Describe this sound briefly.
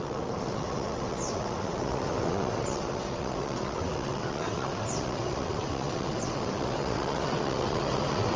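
A Mercedes-Benz diesel coach bus running as it moves slowly forward.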